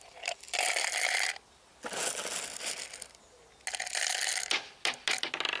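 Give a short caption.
Small aluminium scrap plates rattling and clinking into a steel-can crucible as they are loaded in, in several short bursts with sharp metallic clicks.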